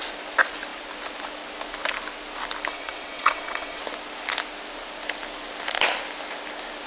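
Leather wallet being handled: soft rustles and small clicks as its compartments are opened and fingered, then one sharp click about six seconds in as the wallet is folded shut.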